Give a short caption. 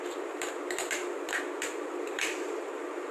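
Sharp clicks and taps from a glass mixing bowl being handled while a chocolate biscuit mixture is scraped out of it by hand onto a plastic sheet.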